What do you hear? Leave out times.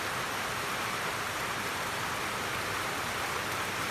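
Steady, even rainfall, heard from under a roof.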